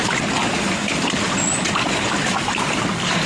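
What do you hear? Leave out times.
Footsteps on a forest trail: irregular steps and scuffs over a steady hiss.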